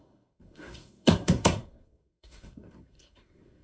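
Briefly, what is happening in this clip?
Metal spoon knocking and scraping against a wire-mesh strainer and the side of a cooking pot as drained rice is spooned in and spread.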